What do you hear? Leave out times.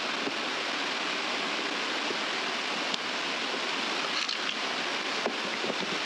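Steady, loud rushing hiss with no rhythm or pitch, with a few faint clicks and taps of plastic parts being handled on the bench.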